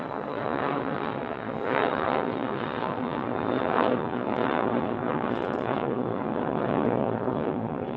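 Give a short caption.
Airbus A330-243's Rolls-Royce Trent 700 turbofan engines running at high thrust on the takeoff roll.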